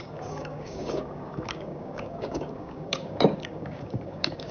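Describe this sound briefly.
Close-miked eating sounds: wet chewing, lip smacks and sticky clicks of two people eating rice and fish curry by hand.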